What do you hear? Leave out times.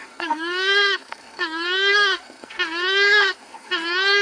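Purple swamphen calling.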